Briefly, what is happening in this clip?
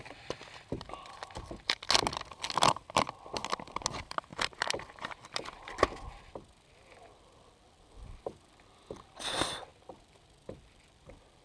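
Handling noise from fishing tackle in a plastic kayak.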